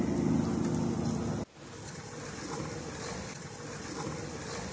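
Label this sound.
engine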